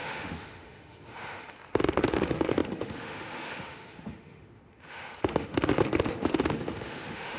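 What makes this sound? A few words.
fireworks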